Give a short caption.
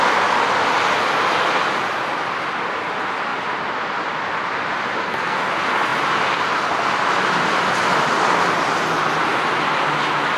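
McDonnell Douglas MD-82's rear-mounted Pratt & Whitney JT8D turbofans running at taxi power, a steady jet hiss and drone heard from a distance.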